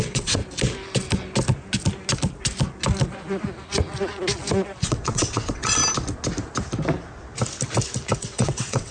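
Kitchen knives chopping firm peeled watermelon rind on wooden cutting boards: a quick, irregular run of sharp taps as the blades cut through and strike the boards.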